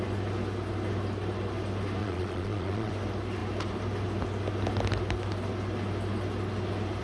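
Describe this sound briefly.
Small aquarium filter running: a steady low hum with water bubbling and trickling, and a few faint clicks.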